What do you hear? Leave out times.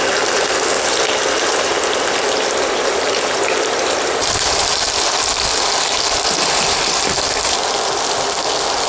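Squares of tofu pan-frying in hot oil in a nonstick wok.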